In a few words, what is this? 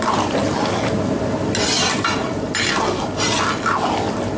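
ladle stirring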